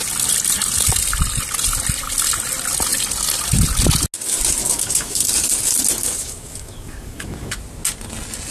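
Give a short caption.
A stream of running water pouring into a large metal basin of chopped cowpea leaves while a hand stirs them to wash them, a steady splashing hiss.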